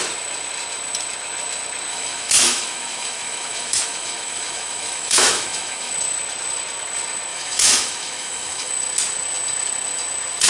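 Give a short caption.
Mouse trap glue board making machine cycling.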